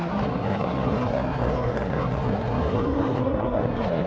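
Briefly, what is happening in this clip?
Big-block dirt modified's V8 engine running hard at racing speed, heard from the car's on-board camera as a steady, loud drone.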